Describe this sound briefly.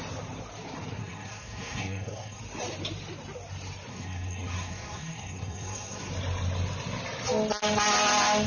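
Six-wheel diesel dump trucks running on a dirt road, a steady low engine drone that swells and eases as they move.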